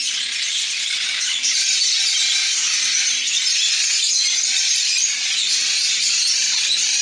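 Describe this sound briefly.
A flock of caged lovebirds chattering without a break: a loud, high-pitched mass of many overlapping shrill calls.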